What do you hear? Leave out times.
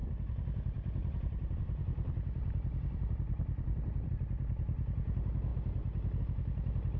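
Motorcycle engine idling with a steady low rumble, close to the microphone.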